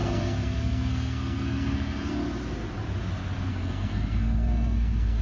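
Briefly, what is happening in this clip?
2013 Ford Mustang launching hard.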